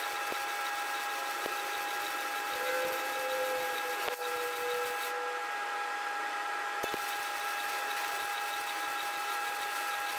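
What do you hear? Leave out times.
MIG welding arc running steadily with a hissing crackle as .035 wire is fed into the joint, filling the gap around a new bushing on a steel dozer push arm.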